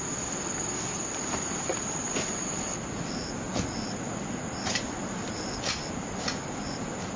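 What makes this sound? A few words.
insects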